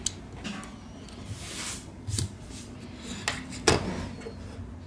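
Small sharp clicks and taps of a smartphone's triple rear camera module being lifted off its motherboard and set down on a hard work surface, with a brief rub or scrape near the middle. The loudest click comes a little before four seconds in.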